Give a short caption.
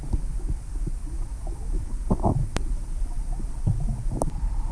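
Muffled underwater rumble through a camera's waterproof housing.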